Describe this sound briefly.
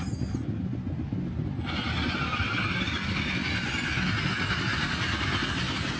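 Scale RC rock crawler with a tubular chassis driving through mud and over rocks: its motor and gears whining under load while the tyres churn and scrabble. The sound changes abruptly a few times.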